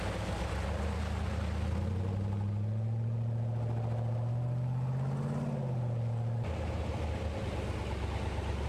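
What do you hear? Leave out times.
Off-road vehicle engine running steadily.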